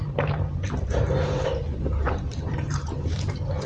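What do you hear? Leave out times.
Close-up mukbang eating sounds: wet chewing and mouth smacking of bhuna khichuri rice, mixed with fingers squishing and scraping rice on a steel plate. A string of irregular soft clicks, with a few sharper ones.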